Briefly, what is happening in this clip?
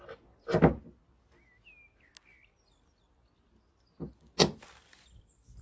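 The lever-operated wick cap and spark wheel of a large vintage Nesor table lighter being worked, giving about six sharp metal clicks and clacks.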